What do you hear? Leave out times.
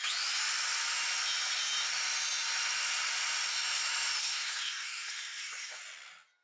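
Handheld circular saw cutting through old wooden floorboards in two long cuts.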